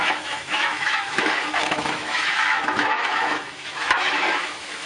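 Beef biryani masala sizzling and bubbling in a large metal pot while a long-handled metal ladle stirs it, scraping and clinking against the pot a few times.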